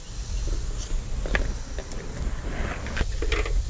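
Scattered metallic clicks and scrapes of pliers working a hose clamp at a small-engine carburetor, over a steady low rumble.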